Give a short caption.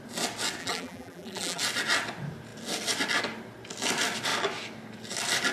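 Kitchen knife chopping red onion on a plastic cutting board: six short runs of quick taps with brief pauses between them.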